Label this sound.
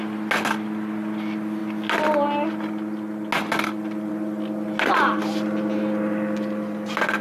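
skateboard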